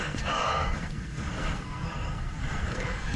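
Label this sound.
chicken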